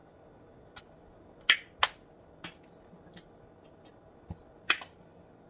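Sharp clicks and taps of condiment bottles and spice jars being picked up and set down. The loudest pair falls about one and a half seconds in, and another comes about four and a half seconds in.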